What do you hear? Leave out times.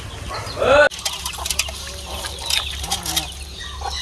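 Chickens clucking and chirping.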